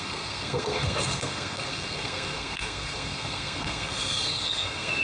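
Small clicks and taps from a pen being handled at a table, with one sharp click about two and a half seconds in. Near the end, a few faint high whistle-like notes that step up and down in pitch.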